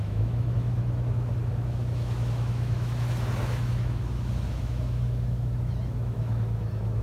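Small waves breaking and washing up a sand beach, swelling loudest about three and a half seconds in, over a steady low rumble.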